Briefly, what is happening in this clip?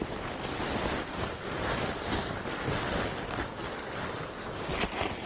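Rummaging through a dumpster: plastic bags and cardboard boxes rustling and crackling, with scattered knocks as things are shifted.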